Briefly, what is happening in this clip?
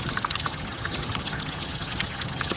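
Fish and bannock dough frying in hot oil in a cast iron skillet.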